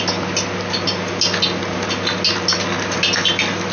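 Wet, squelching clicks of thick gram-flour batter being mixed by hand in a steel bowl, irregular and more frequent from about one and a half seconds in, over a steady low hum.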